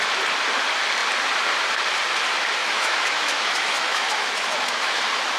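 Steady, even outdoor hiss, with a run of faint high-pitched ticks around the middle.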